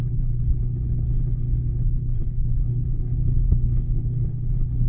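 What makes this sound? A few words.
elevator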